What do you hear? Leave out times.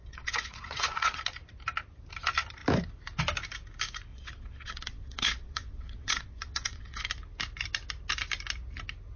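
Small die-cast toy cars being handled: scattered sharp clicks and taps of little metal and plastic parts.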